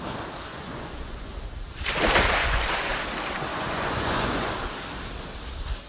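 Ocean surf: a wave washes in and breaks, loudest about two seconds in, followed by a steady hiss of surf that cuts off suddenly near the end.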